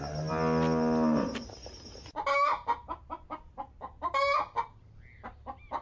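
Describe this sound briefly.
A run of animal calls.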